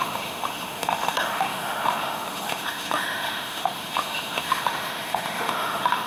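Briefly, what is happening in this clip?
Pickleball paddles striking a plastic ball in rallies: a run of sharp pocks at irregular intervals.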